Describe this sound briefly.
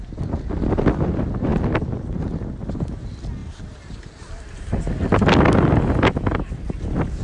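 Strong wind buffeting a phone's microphone, gusting up and down in loud, rough rushes.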